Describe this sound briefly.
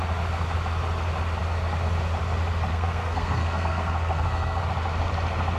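Heavy diesel engines of earthmoving machines (bulldozer and dump trucks) running steadily with a low drone.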